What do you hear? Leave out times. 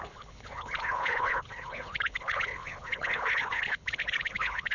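Rain quail (batair) calling: many short calls in quick succession, overlapping like a flock.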